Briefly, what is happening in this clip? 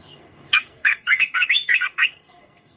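Bulbul (merbah) singing.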